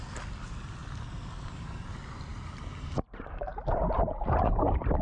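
Steady wind noise on the microphone, then, after a sharp click about three seconds in, water splashing and sloshing at the bank as a hand plunges into the pond.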